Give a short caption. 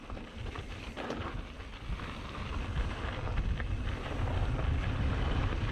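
Wind buffeting the rider's camera microphone over mountain bike tyres rolling on dirt singletrack, with scattered knocks from bumps in the trail.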